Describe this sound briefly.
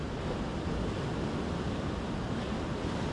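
Sea surf: waves breaking and washing ashore in a steady rush of noise, swelling louder each time a bigger breaker comes in, a few times over the stretch.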